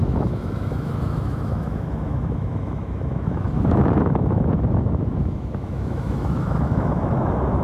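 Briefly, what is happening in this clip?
Motorcycle running at a steady cruise, heard from the rider's seat with wind buffeting the microphone and a constant road hum.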